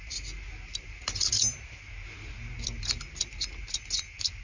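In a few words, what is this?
straight razor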